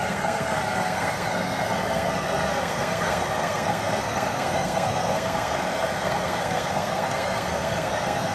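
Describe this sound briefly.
A few scattered clinks of metal tools.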